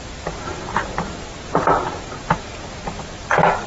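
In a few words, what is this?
computer mouse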